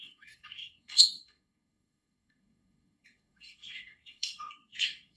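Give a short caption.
Budgerigar chirping and chattering in short high calls.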